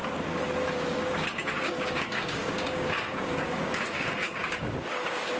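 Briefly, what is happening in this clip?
JCB tracked excavator's diesel engine running steadily under load with a constant hum, while the bucket digs and scrapes through rocky soil with scattered knocks of stone.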